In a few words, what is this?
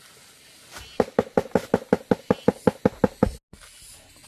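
knocking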